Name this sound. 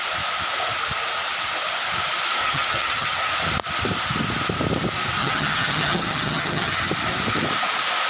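rain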